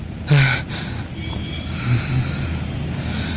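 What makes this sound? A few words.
gasping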